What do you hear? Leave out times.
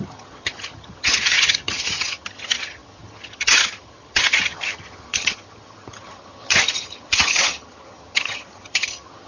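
Heavy Lowa hiking boots stomping and grinding model toy cars on concrete: bursts of crunching and cracking as the metal bodies and plastic parts break.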